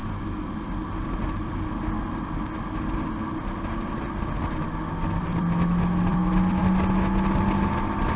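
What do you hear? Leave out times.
On-board sound of an NB Mazda MX-5's four-cylinder engine being driven hard on track, heard from the open cockpit with wind and road noise.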